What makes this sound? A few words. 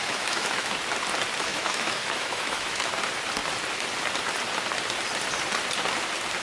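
rain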